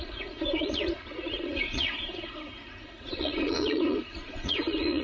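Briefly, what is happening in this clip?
Birds chirping, with doves cooing in low, repeated calls.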